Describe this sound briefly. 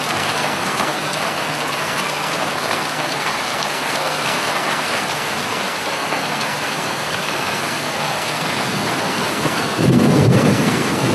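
Steady rain hissing throughout.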